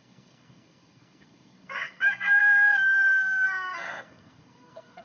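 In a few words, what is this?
rooster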